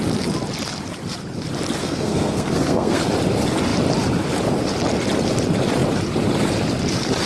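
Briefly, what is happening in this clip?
Wind buffeting the phone's microphone, over shallow seawater sloshing and small wavelets lapping around wading legs.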